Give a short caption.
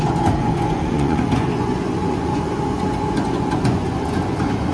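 Flatbed tow truck's engine running with its bed winch engaged, drawing a van up the tilted bed.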